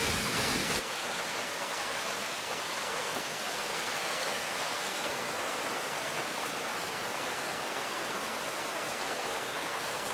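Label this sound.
water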